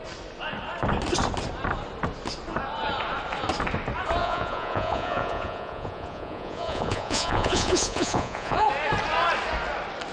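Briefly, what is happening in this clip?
Amateur boxing bout: irregular sharp thuds and slaps of gloved punches and boxers' feet on the ring canvas, with voices shouting from ringside.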